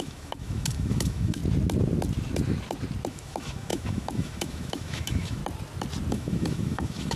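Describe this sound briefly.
Wooden pestle pounding salt and dried red chilies in a clay mortar.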